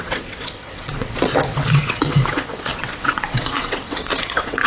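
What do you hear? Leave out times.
Close-up chewing and wet mouth sounds of people eating fufu with banga soup by hand: scattered lip smacks and sharp clicks of the mouth, irregular throughout.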